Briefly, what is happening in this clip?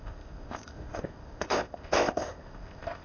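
Close-up chewing and slurping of thick, chewy sweet-potato starch noodles (fen haozi) in chili oil, with many small wet mouth clicks and several louder slurps spread through.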